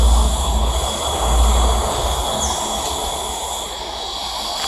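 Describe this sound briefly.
Forest ambience: wind rumbling on the microphone over a steady hiss, with a thin, steady high insect drone.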